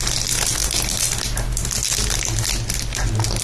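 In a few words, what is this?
plastic wrapper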